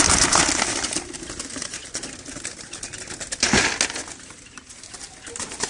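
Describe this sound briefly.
A trapped dove flapping its wings against the wire mesh of a cage trap as it is caught by hand, with the wire rattling and rustling in irregular bursts.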